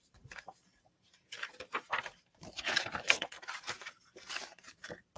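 Pages of a large hardcover picture book being turned and handled: faint, irregular paper rustling and crinkling that begins about one and a half seconds in.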